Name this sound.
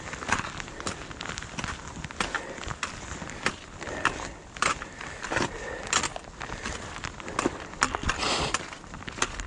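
footsteps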